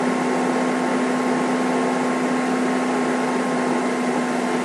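Steady electrical hum with a fainter higher tone over an even background hiss.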